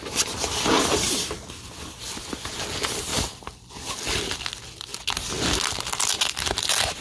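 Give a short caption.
Handling of a nylon hiking backpack: fabric rustling and irregular scraping of its straps and zipper.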